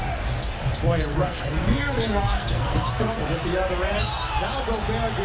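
Basketball game sound: a basketball bouncing on a hardwood court amid steady arena crowd noise and indistinct voices.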